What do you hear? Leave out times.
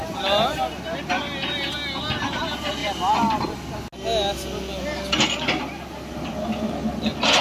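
Tracked hydraulic excavator's diesel engine running steadily while it digs silt out of a concrete canal, with occasional sharp knocks. People talk over the engine noise throughout.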